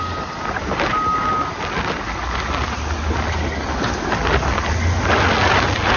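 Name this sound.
backup alarm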